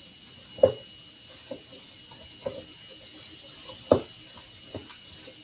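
A silicone spatula stirring and folding a thick muffin batter with diced strawberries in a stainless steel mixing bowl: soft, irregular knocks and scrapes against the bowl, about six of them, the loudest about four seconds in.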